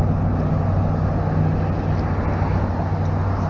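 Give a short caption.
An engine running steadily, a low even hum over a wash of noise, with a few faint clicks.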